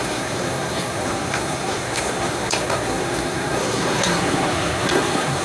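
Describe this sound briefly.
Close-up eating sounds of a fried mujair (tilapia) meal with rice and sambal matah eaten by hand.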